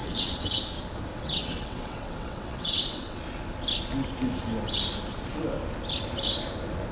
Morning ambience on the center of a small village, a very quiet morning.